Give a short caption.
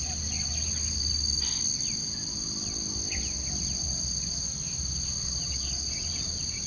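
Steady high-pitched insect chorus of crickets or cicadas.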